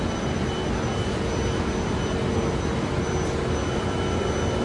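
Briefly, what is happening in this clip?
Steady mechanical rumble and hum of the Singapore MRT, with faint constant high whistling tones over it.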